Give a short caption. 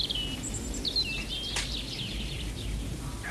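Farmyard fowl calling.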